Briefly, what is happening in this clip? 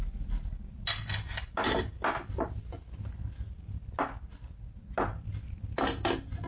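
Plates being shuffled around and set down on a table.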